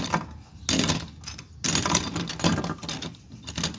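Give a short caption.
A heap of steel concealed cup hinges for wardrobe doors being rummaged through and handled, clinking and clattering against each other and the wooden tabletop in irregular runs with short pauses.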